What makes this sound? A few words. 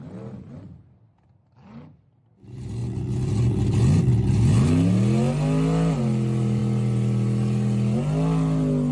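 car engine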